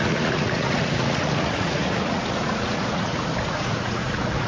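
Steady rushing noise of running water with a low, steady hum underneath.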